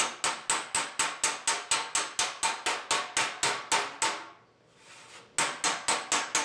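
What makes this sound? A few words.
hammer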